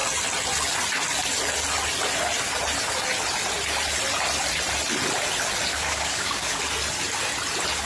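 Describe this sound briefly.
Water trickling and splashing steadily from a pipe into a concrete tank.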